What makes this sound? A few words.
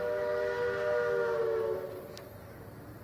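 whistle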